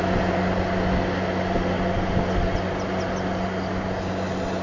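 Rice combine harvester's engine running steadily while cutting the standing crop, an even low hum with no change in speed.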